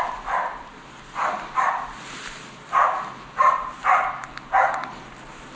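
Moose-hunting dog barking over and over, about ten barks at an uneven pace, the steady bay of a loose-running dog holding a moose at bay.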